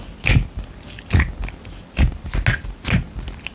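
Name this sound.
slime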